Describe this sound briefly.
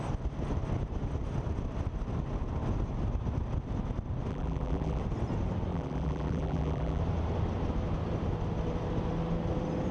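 Kawasaki ZZR motorcycle riding at speed: wind rushing and buffeting over the camera microphone, with the engine's steady hum underneath.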